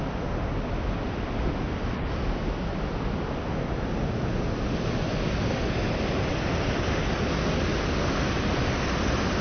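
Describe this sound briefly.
Waterfall: a steady rush of falling water.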